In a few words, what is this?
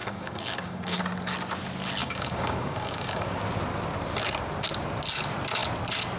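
ratchet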